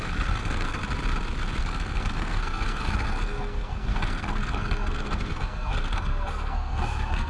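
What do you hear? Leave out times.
Fire engine driving at road speed: heavy wind and road noise on the outside-mounted microphone over the engine running.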